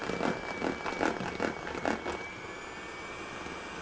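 Electric hand mixer running with a steady whine, its beaters churning eggs and soaked bread into a smooth mash in a bowl. There are irregular knocks and slaps for about the first two seconds, then a smoother, even sound.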